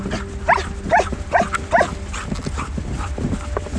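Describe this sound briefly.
Sled dogs in harness yelping.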